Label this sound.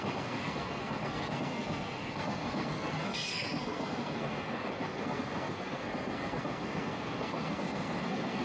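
freight train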